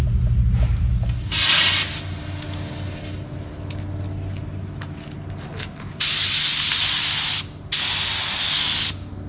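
Black Widow compressed-air paint spray gun being triggered at a test board: a short hiss about one and a half seconds in, then two loud sprays of about a second and a half each with a brief pause between.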